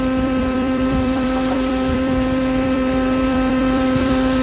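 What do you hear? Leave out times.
Taiyo jointer running with a loud, steady hum.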